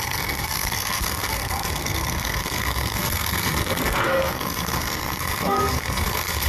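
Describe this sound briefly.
MIG welding arc running steadily with a continuous crackling hiss as a bead is laid on a steel shaft joint.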